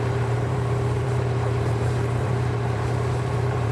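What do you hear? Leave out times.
Case IH 1660 Axial-Flow combine running under load as it harvests corn. Its diesel engine and threshing gear make a constant drone with a strong low hum, fading slightly as the machine moves away.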